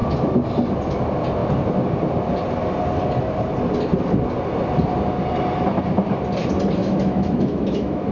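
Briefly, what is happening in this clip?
Kintetsu commuter train running, heard from inside the carriage.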